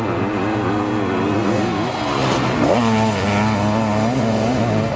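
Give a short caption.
Sidecar motocross outfits' engines revving on a dirt track, their pitch rising and falling as the throttles open and close, with more than one engine heard at once.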